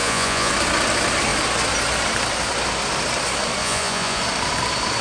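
Mercedes-Benz coach's diesel engine running as the bus drives away, a steady low rumble with road noise.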